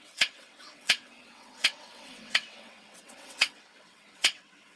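Kitchen knife slicing through a lotus root and knocking on a wooden cutting board: about seven sharp knocks at a steady pace, roughly one every three-quarters of a second.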